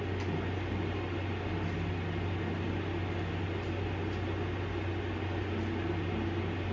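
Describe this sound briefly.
Steady low hum with an even rushing whoosh from a window air conditioner running.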